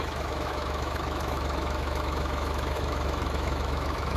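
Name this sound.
tractor engine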